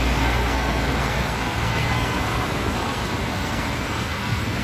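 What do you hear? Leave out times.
Steady road traffic on a busy city street: car tyres and engines passing continuously.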